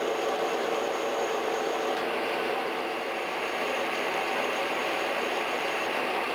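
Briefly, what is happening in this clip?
Vintage Lindgren drill press running steadily, its motor and open gearing giving a continuous mechanical hum.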